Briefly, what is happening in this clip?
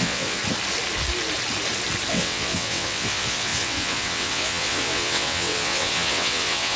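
Sliced potatoes and onions sizzling steadily in oil in a frying pan, with occasional clicks and scrapes as metal tongs turn them.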